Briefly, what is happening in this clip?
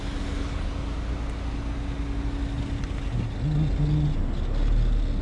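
Honda CBR1000RR's inline-four engine running at low speed as the bike rolls slowly to a stop.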